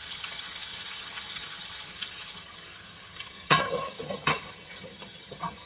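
Stir-fry vegetables sizzling in a pan, the sizzle turning quieter about two and a half seconds in. About a second later a glass pan lid clinks onto the pan twice, with a short ring each time.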